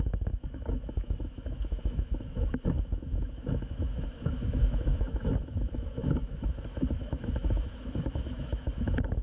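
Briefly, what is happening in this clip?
Whitewater rapids rushing and churning around an inflatable raft, with heavy wind buffeting on the microphone.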